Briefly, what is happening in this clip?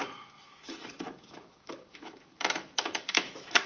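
Channellock pliers working a pinch-type hose clamp onto a furnace condensate drain hose: a run of irregular metal clicks and clacks.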